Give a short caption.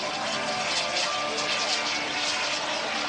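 Steady aircraft engine noise: a continuous loud rush with a low, unchanging hum under it.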